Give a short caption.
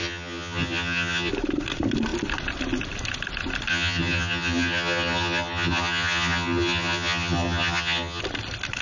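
Underwater sound on a rocky reef, picked up by a submerged camera: a constant crackle of small clicks.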